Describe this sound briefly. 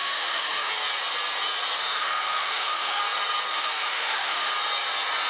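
Table saw ripping a solid oak board along the fence. The blade spins free with a steady high whine.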